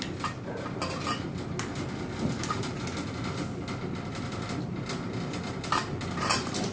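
Puppies scrabbling and play-biting on a tile floor: an irregular run of light clicks and scrapes from claws and teeth, with sharper clicks near the start and about five and a half to six and a half seconds in.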